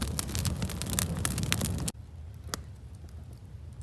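Campfire of wet leaves catching, crackling with dense rapid pops; the crackle cuts off abruptly about halfway through, leaving a quiet background with a single faint pop.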